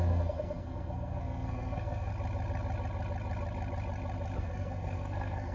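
Chevrolet Trailblazer SS's 6.0-litre LS2 V8 just started, running through an aftermarket exhaust: the idle is high and loud for the first second, then settles into a steady idle.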